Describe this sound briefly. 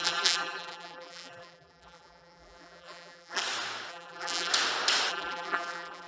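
Airsoft gunfire and BB hits in an indoor hall: irregular sharp snaps and knocks in two spells.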